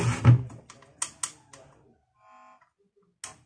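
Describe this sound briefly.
Scattered clicks and knocks from hands handling the wires and potentiometer of a homemade single-transistor microphone preamp circuit as it is connected up for a test.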